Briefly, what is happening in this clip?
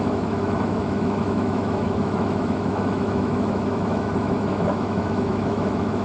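Blomberg WNF9448 front-loading washing machine in its final spin, set to 1200 rpm: the drum turns at high speed with a steady motor hum and whir.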